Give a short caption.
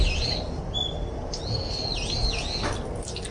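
Water trickling steadily from the spout of a bronze komainu statue into a shrine's stone purification basin.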